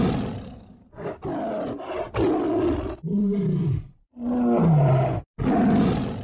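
Tigers roaring repeatedly: a string of about six loud roars and moaning calls, two of them falling in pitch.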